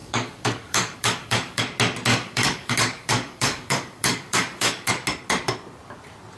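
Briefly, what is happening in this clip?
Light metal-on-metal hammer taps driving the lathe's ball-crank handle onto the keyed feed screw.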